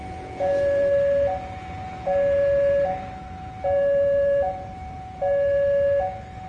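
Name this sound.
level crossing alarm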